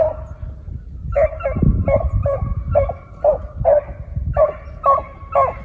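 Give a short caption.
Beagles baying on a rabbit's trail.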